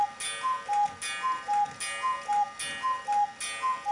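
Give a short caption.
Mechanical cuckoo clock striking the hour.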